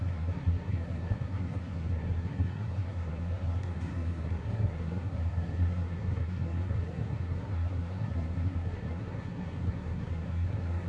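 Steady low hum with an even background hiss and a faint constant tone, unchanging throughout, with no distinct handling sounds.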